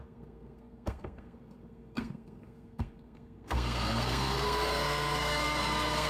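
A few short knocks as the blender jar and its lid are fitted. About four seconds in, a countertop blender's motor starts, spins up and runs steadily, grinding oats and dry ingredients into a flour.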